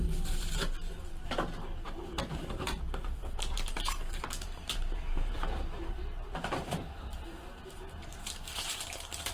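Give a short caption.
Trading-card box and packaging handled and opened by hand: rustling and crinkling, with scattered light clicks and taps.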